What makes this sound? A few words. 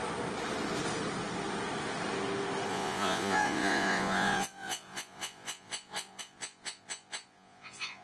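hammer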